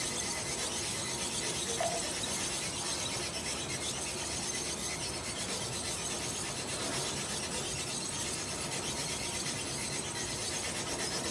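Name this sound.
capsules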